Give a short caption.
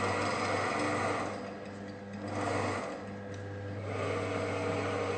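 ESAB MHS 1000TT welding positioner's electric tilt drive tilting the table through its toothed segment gear at variable speed.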